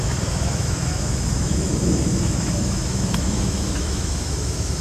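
Insects chirring steadily in a high band, over an uneven low rumble of wind on the microphone.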